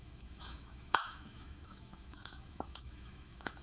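Hands handling fresh yeast over a plastic mixer bowl: one sharp click about a second in, then a few fainter clicks and taps.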